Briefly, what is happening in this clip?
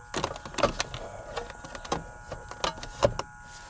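Irregular knocks and clicks from gear being handled, over a steady hum.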